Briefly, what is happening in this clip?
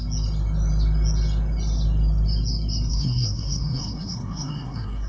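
Night chorus of crickets and other insects, several overlapping trains of rapid high chirps going on steadily.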